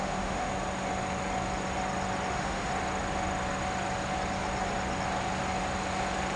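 A steady hum with several fixed tones over a low background noise, and insects chirping in short runs of rapid pulses every second or two.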